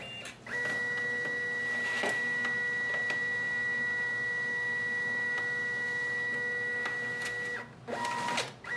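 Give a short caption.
Brother MFC-J1010DW's automatic document feeder scanning three pages one after another.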